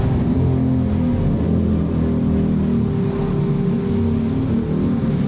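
Pressure washer running steadily, its pump motor humming under the hiss of the water jet as it sprays.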